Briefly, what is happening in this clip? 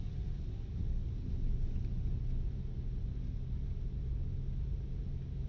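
Car engine running steadily while driving, with the low rumble of tyres on an unpaved dirt road heard from inside the cabin.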